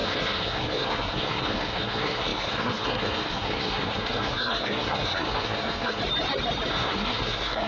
Speech > Conversation / Crowd
normal noisy conversation
In a noisy real background of a street people talking ang some juice making machine engine is making sound. This was recorded with CPPlus IP Camera with in-built mic.
ambience, ambient, field, real, recording, street